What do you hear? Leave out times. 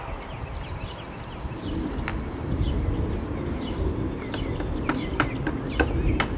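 Small hammers knocking on wooden blocks.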